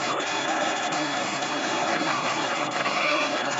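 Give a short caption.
Steady background hum with a faint hiss: room tone picked up by the recording microphone, with no distinct events.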